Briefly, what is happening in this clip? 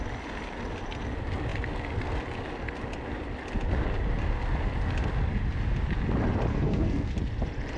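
Wind buffeting an action-camera microphone over the hum of mountain bike tyres rolling on grass and pavement.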